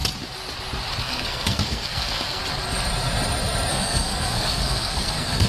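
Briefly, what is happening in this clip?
Rapid bursts of machine-gun fire.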